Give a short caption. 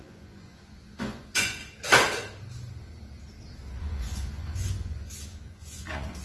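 Small kitchen knife cutting pieces off a raw sweet potato held in the hand, a run of short cutting strokes.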